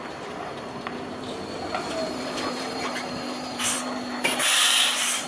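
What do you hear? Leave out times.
Battery-electric rear-load rubbish truck pulling up and stopping, with a steady electric whine.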